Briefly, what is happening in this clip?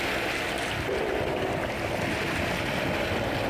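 Choppy river water lapping and wind buffeting the microphone, with a boat's engine running steadily underneath.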